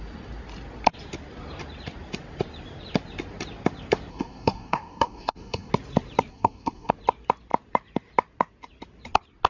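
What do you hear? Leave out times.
Food being chopped with a knife.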